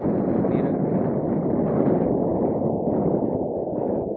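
Wind buffeting the camera's microphone: a steady, muffled rushing that starts abruptly about half a second in.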